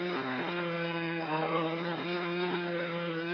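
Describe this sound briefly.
Quadcopter drone's electric motors and propellers whining steadily, heard close up from the drone's own camera, the pitch drifting a little as it manoeuvres.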